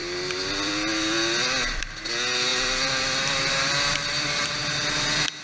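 ATV engine revving under throttle: its note climbs, breaks off briefly with a low thump about one and a half seconds in, then climbs slowly again before dropping away near the end.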